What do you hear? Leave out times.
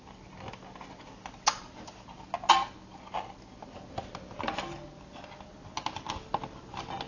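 Hands handling a wire and a small steel spring terminal on the Philips EE2000 kit's plastic chassis: scattered small clicks and light rustles at irregular intervals over near silence.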